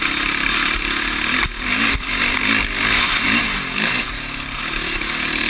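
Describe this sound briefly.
Quad (ATV) engine revving up and falling off again and again as it is ridden hard over a dirt track, with rushing wind noise on a helmet-mounted camera and knocks as the machine hits bumps.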